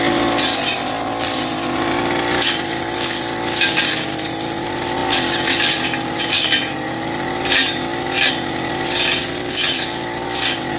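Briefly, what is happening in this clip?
Backpack two-stroke brush cutter running under load, its engine note wavering as it cuts through grass and brush.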